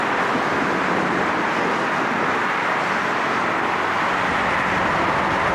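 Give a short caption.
MLW diesel-electric locomotive approaching slowly at the head of a freight train, its engine a faint low drone under a steady rush of road traffic noise.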